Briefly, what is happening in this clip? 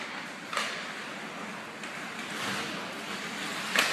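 Ice hockey play: sharp clacks and bangs of sticks and puck, about five in all.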